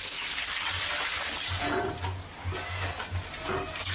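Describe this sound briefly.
A bicycle frame being scrubbed with a soapy sponge on a wet tiled floor, with irregular rubbing strokes and water splashing and sloshing.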